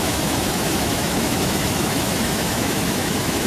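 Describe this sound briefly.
Waterfall and river rapids: a steady, unbroken rush of water pouring over rock ledges and churning through a gorge.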